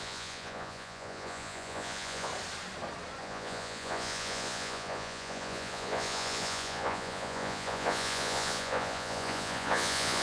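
Steam locomotive moving slowly, with rhythmic hissing bursts of steam about every two seconds and light metallic clanks of the running gear. It grows louder toward the end.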